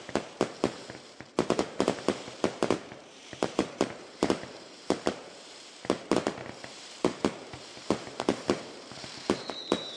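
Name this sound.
fireworks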